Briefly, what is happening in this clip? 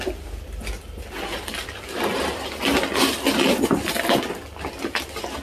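Cloth dust bag rustling and a leather tote bag being handled as it is slid out and lifted, a run of irregular soft rustles and light knocks.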